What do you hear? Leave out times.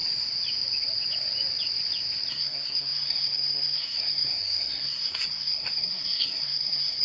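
A steady high-pitched insect drone, with scattered short high chirps over it.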